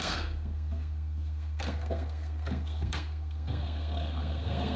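Tandy Stitchmaster Pro leather sewing machine over a steady low hum: three sharp clicks and knocks as the machine and leather are handled, then about four seconds in the motor starts running, its pitch rising and falling as the speed changes.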